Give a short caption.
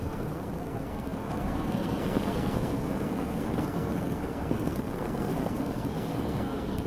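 A boat's engine running at a steady low rumble, with a constant wash of rain.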